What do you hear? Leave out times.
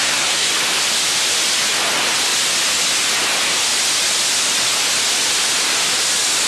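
Freefall wind rushing over a camera's microphone.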